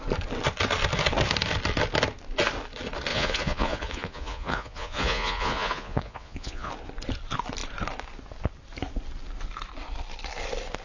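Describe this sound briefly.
Crunching and chewing of matcha-dusted shaved ice, bitten and chewed close to a clip-on microphone. The crunches are dense and irregular.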